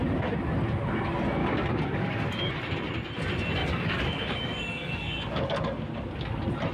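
JCB 3DX backhoe loader's diesel engine working under load as the backhoe bucket digs and pries at a tree stump. It is overlaid with clanks and knocks of the steel bucket, several sharp ones near the end, and a high squeal about halfway through.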